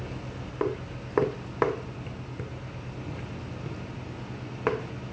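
Sharp knocks of a long metal spoon and a plastic bowl against a large aluminium cooking pot as chopped leaves are tipped and scraped into simmering soup: three knocks close together about a second in and one more near the end, over a steady low hum.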